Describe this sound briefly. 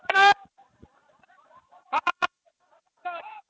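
People shouting on the sideline over a low murmur of voices.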